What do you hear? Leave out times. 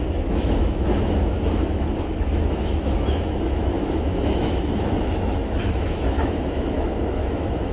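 New York City subway car running, heard from inside: a steady heavy rumble of wheels on the track with scattered clicks and clatter and a thin high whine.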